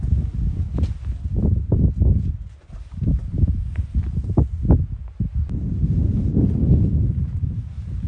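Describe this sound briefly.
Footsteps over brick rubble and debris, with many short sharp clicks and knocks, under loud gusty wind buffeting the microphone.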